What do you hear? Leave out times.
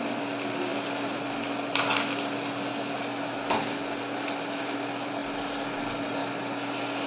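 Water at a rolling boil in a steel cooking pot on a gas stove: a steady hiss with a steady hum underneath.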